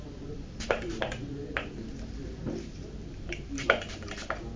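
A few faint, short clicks and taps spread through a few quiet seconds, as of small objects being handled.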